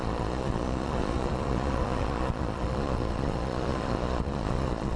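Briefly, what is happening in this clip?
Yamaha 250 dual-sport motorcycle's single-cylinder engine running at a steady cruising speed, with a steady tone, under heavy wind noise on the microphone.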